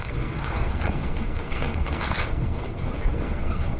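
Pages of a Bible being turned by hand: soft paper rustles with a few light flicks, one a little sharper about two and a half seconds in.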